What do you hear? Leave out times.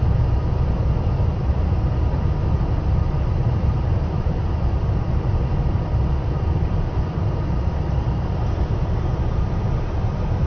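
Running noise inside a JR Shikoku 2700 series diesel limited-express railcar under way.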